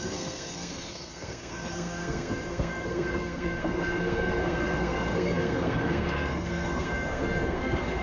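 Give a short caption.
Bilevel commuter rail coaches rolling past at close range, wheels rumbling and clacking over the rails, with a steady ringing from the grade-crossing signal.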